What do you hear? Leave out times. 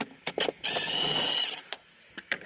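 Milwaukee Fuel cordless power tool running in short bursts as it backs out fasteners around the cab floor.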